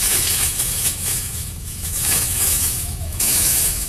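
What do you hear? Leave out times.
Clear plastic bags crinkling and rustling as the stand fan's plastic-wrapped parts are handled, in irregular bursts.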